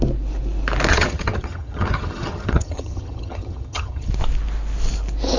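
Close-miked chewing of the last bite of a Burger King cheese triple Whopper: irregular small crunches and mouth clicks, loudest about a second in.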